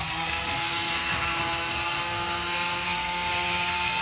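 A steady engine drone, its pitch holding nearly constant throughout.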